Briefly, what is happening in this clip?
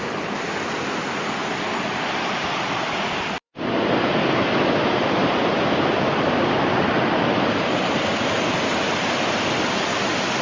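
Mountain stream rushing steadily, a continuous hiss of fast-flowing water.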